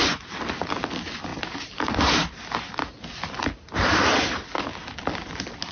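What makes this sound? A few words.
gym chalk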